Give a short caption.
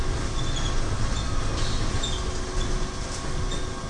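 Cabin of a Scania battery-electric city bus on the move: a steady low road and tyre rumble with scattered light rattles and squeaks from the interior fittings.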